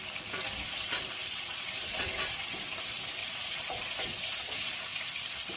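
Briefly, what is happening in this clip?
Shallow vegetable oil sizzling in a large metal pot as fried shrimp are lifted out with a wooden spatula, with a few sharp knocks and scrapes of the spatula against the pot.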